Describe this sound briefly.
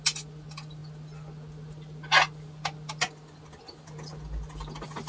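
Scattered small clicks and taps of a screwdriver and wires at the terminal screws of an intercom handset as the wires are fastened, over a faint steady low hum.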